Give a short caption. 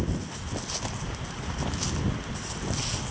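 Footsteps walking through grass.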